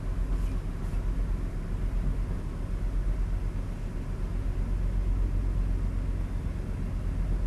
Houilles, France - Train in Houilles station
The train in the Houilles station, going to Paris Saint-Lazare.